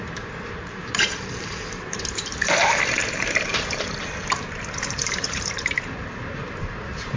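Water sloshing and dripping as a stainless steel bowl scoops water out of a plastic bucket reservoir, with a short splash about two and a half seconds in and a few light knocks.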